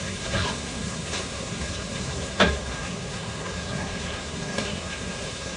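Shredded chicken in spice paste simmering and sizzling in a frying pan on a gas burner as its water cooks off, under a steady low hum. A spatula stirs the pan at first, and a sharp knock comes about two and a half seconds in, with another near the end.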